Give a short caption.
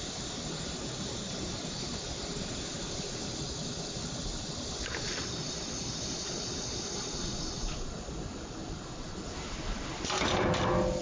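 Steady machine hiss in a wok factory.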